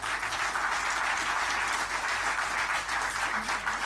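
Audience applauding, many hands clapping together at a steady level.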